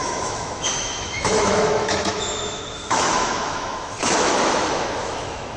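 Badminton rally: rackets striking the shuttlecock, about seven sharp hits roughly a second apart, each ringing on in the echo of a large hall. The loudest hit comes about four seconds in.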